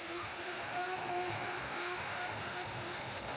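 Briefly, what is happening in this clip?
Nissan R32 Skyline doing a burnout: the engine is held high in the revs, its pitch swinging up and down, while the rear tyres spin and squeal on the pad.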